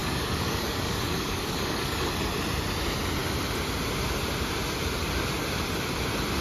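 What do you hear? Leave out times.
Loud, steady rush of the Upper Tahquamenon Falls, a wide waterfall pouring over a rock ledge, heaviest in the low end and unchanging throughout.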